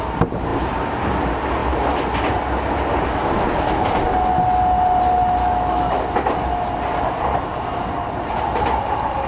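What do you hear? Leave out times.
Tokyo Metro 10000 series electric train running.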